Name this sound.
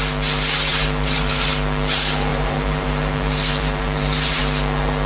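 packaging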